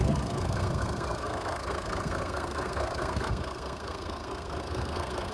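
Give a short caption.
Fiat 480 tractor's three-cylinder diesel engine running steadily.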